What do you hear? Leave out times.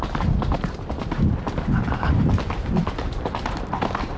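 Hoofbeats of a cob horse going at a brisk pace on a hard dirt path: quick, regular footfalls that keep up all the way through.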